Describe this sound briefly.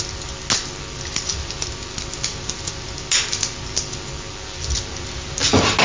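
Paper rustling and small ticks and taps as pages are handled on a desk.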